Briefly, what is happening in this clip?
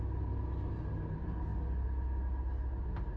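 Steady low drone of a river cruise boat's diesel engine heard below deck.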